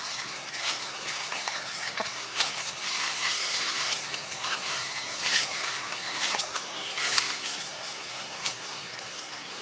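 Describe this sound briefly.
Dry leaves rustling and crackling in several short bursts over a steady background hiss.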